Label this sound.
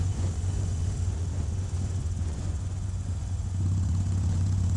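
motorcycle engine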